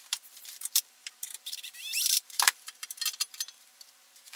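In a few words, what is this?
cordless drill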